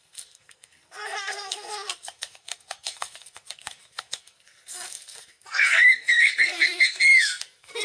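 A baby laughing in short bursts while being squirted with water pistols, then a loud, high-pitched squealing laugh a little past halfway through.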